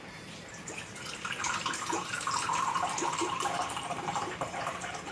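Dark rum pouring from a glass bottle into a glass measuring cup, starting about a second in.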